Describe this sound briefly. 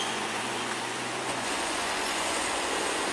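Heavy loaded trucks passing slowly on a winding road: diesel engine drone with road and tyre noise.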